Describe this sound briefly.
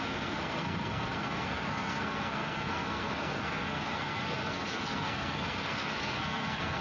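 Electric starter motor cranking a Yanmar marine diesel engine, which turns over without firing: the engine is not seized, only too stiff to turn by hand.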